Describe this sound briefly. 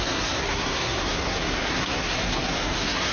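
Steady rain: an even hiss with a few faint drop ticks.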